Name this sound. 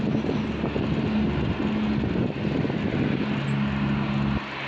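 jet engine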